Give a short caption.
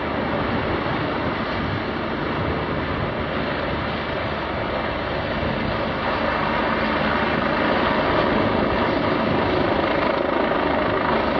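Helicopter hovering low overhead: steady rotor and turbine noise that swells and eases slightly as it holds position.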